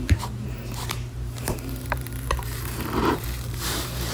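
Cut adhesive vinyl being pulled off its backing sheet: about four sharp ticks, roughly one a second, then a short soft rustle about three seconds in.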